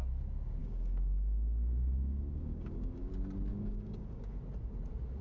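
Engine of a 2016 MINI John Cooper Works with a REMUS exhaust, a 2.0-litre turbocharged four-cylinder, pulling hard under acceleration. A deep rumble comes first, then the engine note rises steadily in pitch over about two seconds before it eases off.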